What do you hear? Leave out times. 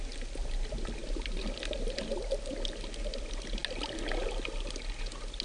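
Underwater ambience picked up by a camera held beneath the surface over a coral reef: a muffled, steady low rumble of moving water with a dense, irregular crackle of small clicks throughout.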